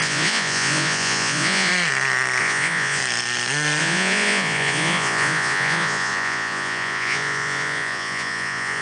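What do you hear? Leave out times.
Small two-stroke nitro glow engine of a 1/10-scale RC crawler truck, running and revving up and down over and over as the truck is driven, with a steady high whine alongside.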